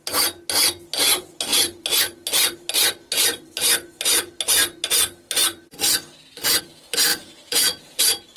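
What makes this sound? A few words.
hand file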